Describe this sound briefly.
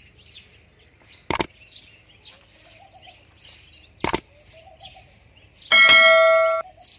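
Small birds chirping continuously.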